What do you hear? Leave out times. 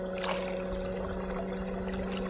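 Boat engine running steadily, starting with a sharp click.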